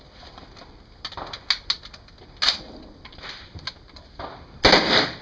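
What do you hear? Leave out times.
H&K MP5 submachine gun firing at a match stage: a few fainter single cracks early on.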